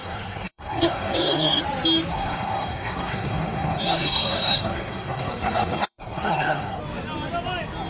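Crowd chatter in a busy street market, with vehicle horns honking: two short toots a little over half a second in and one longer toot about three and a half seconds in. The sound cuts out briefly twice, early on and about five and a half seconds in.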